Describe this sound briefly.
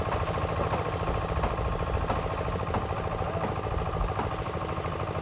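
Small diesel engine of a drum cement mixer running steadily at a constant speed.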